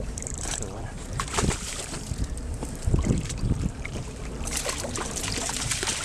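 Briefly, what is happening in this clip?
Wind buffeting the microphone over choppy water slapping against the hull of a small boat, with scattered knocks.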